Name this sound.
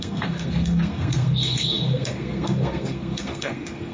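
scissors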